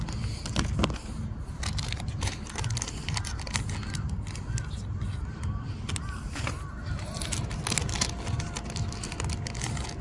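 Foil booster-pack wrappers tearing and crinkling and trading cards being handled, a dense run of small crackles and clicks.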